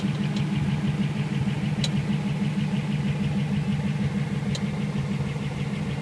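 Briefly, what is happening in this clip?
A 1955 Ford Crown Victoria engine idling steadily with an even low hum.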